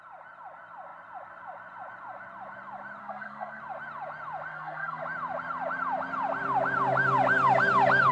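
Emergency vehicle siren in a fast yelp, sweeping up and down about three times a second. It grows steadily from faint to loud.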